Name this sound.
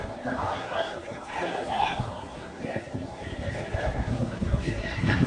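voices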